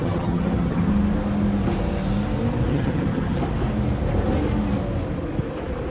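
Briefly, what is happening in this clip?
Rear-mounted Mercedes-Benz OM906LA six-cylinder diesel engine of a Citaro O530 bus running steadily, heard from inside the cabin near the back.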